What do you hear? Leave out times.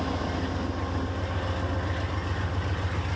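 Amtrak GE P42DC diesel locomotive departing.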